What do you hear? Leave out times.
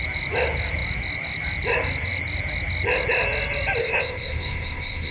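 Tropical night chorus of insects and frogs.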